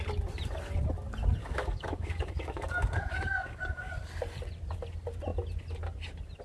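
Hen and chicks clucking and cheeping while pecking feed from a metal basin, with many quick sharp pecks on the metal. About three seconds in comes one drawn-out call lasting under a second, over a steady low hum.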